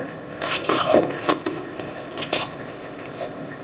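Light metallic clinks and taps of a stainless steel ruler against a metal alcohol-burner tank as it is dipped in to gauge the fuel depth: a cluster of small knocks in the first second and a half, and a couple more around two and a half seconds in.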